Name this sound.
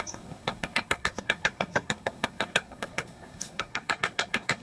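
chisel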